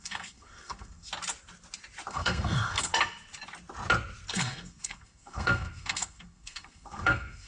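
Irregular metal clicks and clunks from a hydraulic jack and a transmission being worked into place, with a heavier knock about every second and a half.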